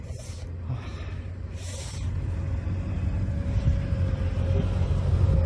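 An engine running steadily with a low rumble and a thin hum, growing slowly louder. Two short rustles come near the start and about two seconds in.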